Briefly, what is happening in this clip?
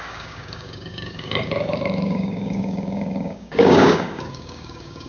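Lion roaring and growling.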